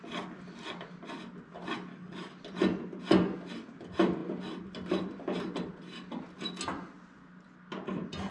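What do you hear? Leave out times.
Headlight adjuster screws being turned by hand into plastic adjuster clips on a headlight bucket.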